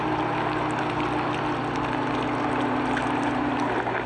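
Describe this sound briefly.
A boat moving across choppy lake water: a steady rush of water and wind with a constant low hum underneath.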